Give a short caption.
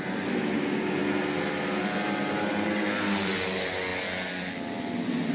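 Engines of several racing 150cc automatic scooters, held at high revs, their pitch rising and falling as the riders accelerate and brake through the corners.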